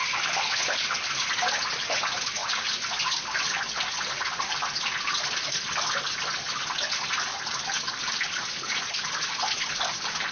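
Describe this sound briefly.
Water dripping and trickling in a cave: a steady, dense patter of many small drops.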